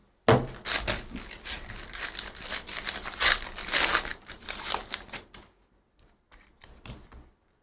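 A 2023-24 Panini Donruss Basketball hobby pack's foil wrapper being torn open and crinkled. The tearing starts sharply about half a second in and crackles for about five seconds, then a few soft clicks follow.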